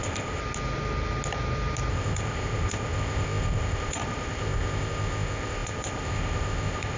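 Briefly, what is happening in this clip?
Computer mouse button clicks: about a dozen single clicks at irregular intervals, some in quick pairs, over a faint steady hum.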